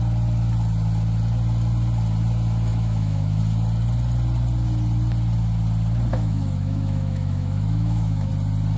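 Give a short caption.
Diesel engine of a Yanmar YTB800 mini excavator running steadily while it digs, its pitch dipping slightly now and then.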